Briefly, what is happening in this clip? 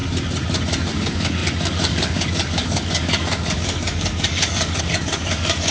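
ALCO diesel locomotive engine working hard at the head of a passenger train, pulling away from a station with a steady deep drone, heard from a coach doorway along with the train running on the rails.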